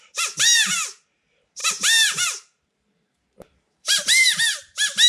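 Homemade wooden quail call with a rubber-band reed, blown by mouth as a test: short squeaky bursts of two or three notes, each note quickly rising and falling in pitch, imitating a California quail's locating call. Five bursts, with a pause of about a second and a half midway.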